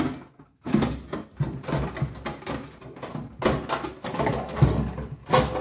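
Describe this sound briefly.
A string of knocks and rattles from a sheet-metal tool case being opened and a corded circular saw being lifted out, the saw's body and cord bumping against the case's metal walls and lid.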